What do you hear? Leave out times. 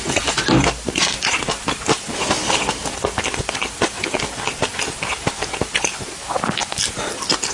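Close-miked eating: chewing and biting of food, with many short clicks and smacks from the mouth.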